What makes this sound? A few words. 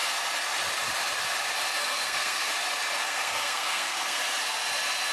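sander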